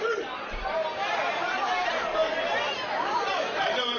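Crowd chatter: many voices talking and calling over one another in a packed room.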